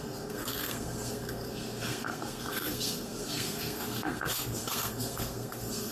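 Metal spoon spreading cream cheese across toast: a run of short scrapes and clicks as the spoon drags over the bread, busiest about three and a half to four and a half seconds in.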